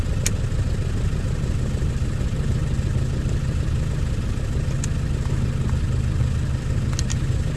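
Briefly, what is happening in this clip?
Renault Clio 2 petrol engine idling steadily, with a few faint clicks over it.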